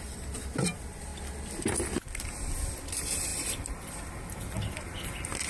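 Two sharp knocks about a second apart, the second with a short rattle, as a clay cooking pot of raw meat is handled.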